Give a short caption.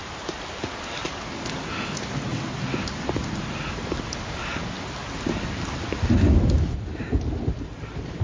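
Steady rain falling.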